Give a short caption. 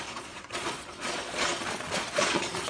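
A dog nosing and digging through crumpled brown packing paper in a cardboard box, foraging for treats hidden in it.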